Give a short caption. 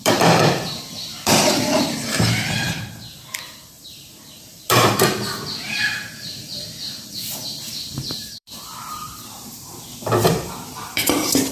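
Metal ladle scraping and clinking against a steel bowl, a plate and the rim of an aluminium pot as ingredients are ladled into a simmering curry.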